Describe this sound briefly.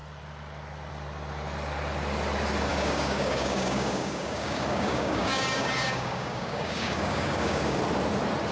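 Diesel semi trucks passing close by on a highway one after another.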